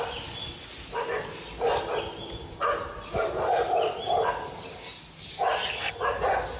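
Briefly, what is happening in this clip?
Short animal calls, many of them one after another at irregular intervals, over a faint low steady hum.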